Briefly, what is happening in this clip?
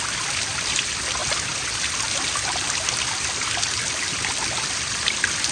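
Small garden pond waterfall: water spilling steadily over stacked rocks and splashing into the pond, a bright, even splashing with a fine patter of drops.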